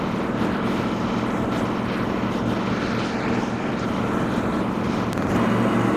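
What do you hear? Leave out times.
Engine of a Wright Stander B 32-inch stand-on mower running steadily under load while it mows and mulches overgrown grass.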